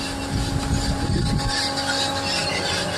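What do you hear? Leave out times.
A machine motor hums steadily at several fixed pitches.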